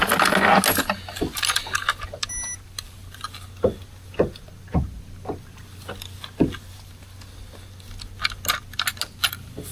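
Handling noise from fishing gear on a bass boat deck as a fish scale is taken out and its lip clip fastened on a bass: a burst of rustling and rattling at the start, then scattered clicks and clinks, with a short high beep about two and a half seconds in.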